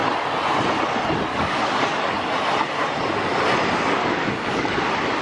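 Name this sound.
freight train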